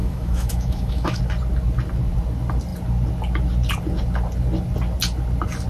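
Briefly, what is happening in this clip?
Biting and chewing of ripe cantaloupe close to the microphone, with many short scattered mouth clicks, over a steady low hum.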